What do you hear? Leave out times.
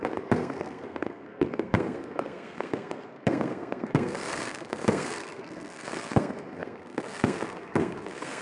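Many fireworks and firecrackers going off around at once: a dense, irregular run of sharp bangs, some close and loud, others farther off.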